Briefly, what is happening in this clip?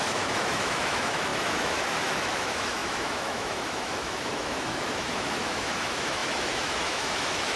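Ocean surf.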